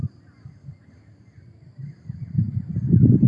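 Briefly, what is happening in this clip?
Steady high-pitched drone of insects.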